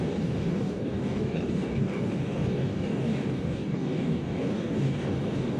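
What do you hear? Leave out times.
Freight train of gondolas, tank cars and boxcars rolling past.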